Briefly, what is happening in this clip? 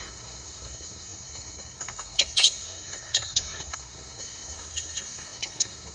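Steady high-pitched drone of insects, broken by scattered short sharp chirps.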